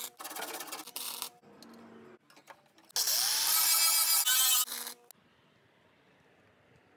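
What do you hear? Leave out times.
Sped-up, choppy bodywork sound: quick runs of clicking and tapping, and two loud bursts of an angle grinder working the steel rocker panel.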